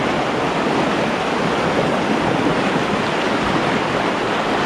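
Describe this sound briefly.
Steady rush of river water under a whitewater kayak, with wind on the microphone.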